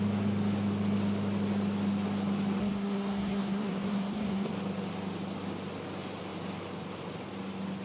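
Motorboat engine running at a steady cruise, a constant low drone under an even rush of wind and water.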